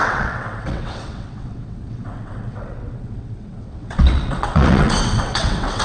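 Table tennis ball clicking off the paddles and table in a large echoing hall: a strike just after the start that rings away, a lull, then a rally of sharp clicks about four seconds in, roughly two a second.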